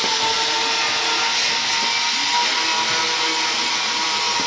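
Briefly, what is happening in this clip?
Electric angle grinder fitted with a foam polishing pad, running steadily as it buffs a stainless steel sheet: a constant motor whine with a steady high tone over a hiss.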